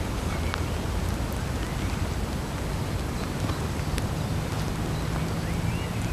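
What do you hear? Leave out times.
Footsteps of Nike Dual Fusion Hills trail shoes treading in a flower bed.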